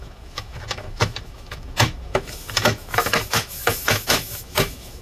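Bottom cover of an HP 17t-cn000 laptop pressed back onto the chassis, its clips snapping into place in a run of sharp clicks. The clicks are sparse at first and come faster and louder from about one and a half seconds in.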